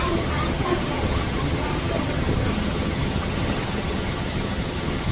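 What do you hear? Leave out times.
Insect trilling steadily.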